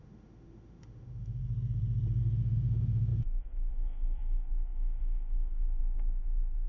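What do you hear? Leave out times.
Wind rumbling on an action-camera microphone.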